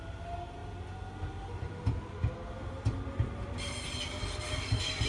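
Tobu 100 series Spacia electric train passing slowly, its wheels thumping over rail joints. A faint motor tone rises slowly in pitch. From about three and a half seconds in, a loud high-pitched wheel squeal sets in.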